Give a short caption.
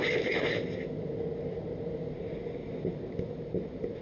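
Skateboard grip tape sheet being handled and its paper backing peeled off: a few sharp taps.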